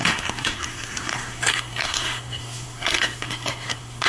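Small clear plastic packaging being handled: crinkling and scattered sharp clicks, the sharpest twice near the end, over a steady low hum.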